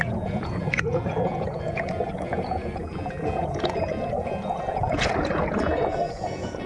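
A scuba diver's exhaled air bubbling underwater close to the microphone: a steady loud gurgle of rising bubbles with scattered small clicks.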